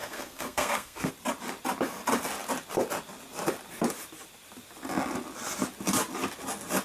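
Scissors cutting and scraping along the taped seam of a cardboard shipping box, with rustling cardboard and irregular clicks. Two sharper knocks come about two and a half and three and a half seconds in.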